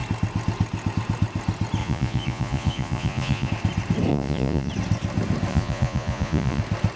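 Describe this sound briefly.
Royal Enfield motorcycle engine running at idle with an even, rapid exhaust beat.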